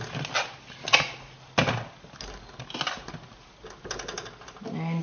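Whole tomatillos dropped one at a time into a stainless steel pan of water, giving a series of short, irregular knocks and plops about once a second.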